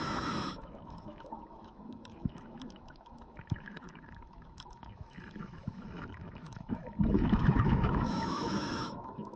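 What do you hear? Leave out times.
Scuba diver breathing through a regulator.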